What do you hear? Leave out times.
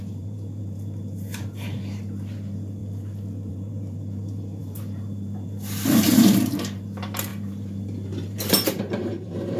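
Kitchen knife slicing onions on a wooden cutting board: irregular light clicks as the blade meets the board, over a steady low hum.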